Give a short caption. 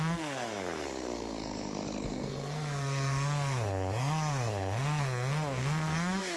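Stihl chainsaw idling.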